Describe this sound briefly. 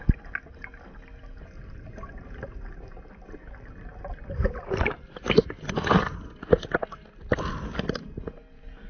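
Underwater sound of the sea: a faint steady hiss with a single click.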